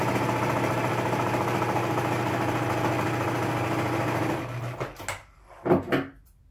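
Domestic sewing machine with a twin (double) needle stitching through knit fabric, running steadily for nearly five seconds and then stopping. After it stops come a few knocks and rustles of handling, the loudest a short knock about five and a half seconds in.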